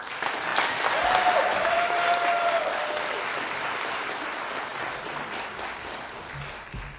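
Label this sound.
audience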